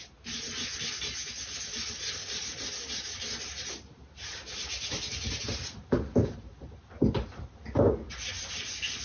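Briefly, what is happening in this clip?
Charcoal being rubbed into drawing paper on an easel.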